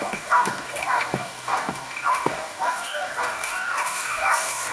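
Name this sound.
dog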